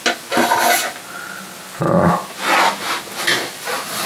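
A small circuit-board display module with a bundle of jumper wires being handled and turned over on a wooden desk: rubbing and light scraping with a few small clicks, and a louder dull bump about two seconds in.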